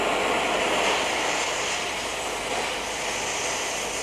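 Gas torch flame hissing steadily as it heats an iron bar from orange to yellow heat.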